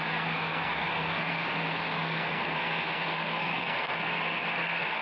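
Steady jet-engine noise of airliners on the airfield: a continuous rushing hiss with a low, even hum beneath it.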